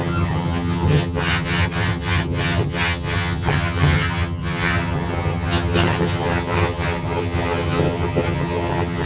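Microfiber towel rubbing back and forth over a plastic door panel, buffing in vinyl protectant: a quick run of dry swishes, about three a second, louder near the end, over a steady low hum.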